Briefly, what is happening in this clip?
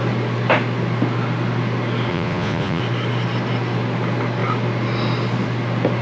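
A steady low hum and hiss of room background.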